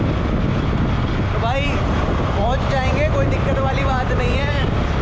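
Wind rushing over the microphone on top of a steady vehicle engine rumble while moving along a road, with a voice briefly heard a few times.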